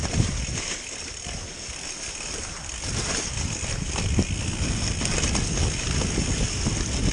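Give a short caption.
Mountain bike descending a rough, muddy woodland trail at speed: tyres on dirt, roots and leaves, and the bike rattling irregularly over bumps.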